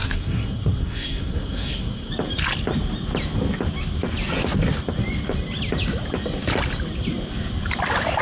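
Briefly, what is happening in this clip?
Fish being handled in a wooden canoe hull and bagged.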